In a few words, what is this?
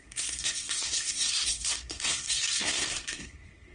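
foil wrapper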